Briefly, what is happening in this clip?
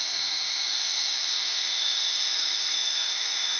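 Sound decoder in a Bachmann OO-gauge Class 57 model diesel locomotive playing its engine sound through the model's small speaker: a steady diesel idle.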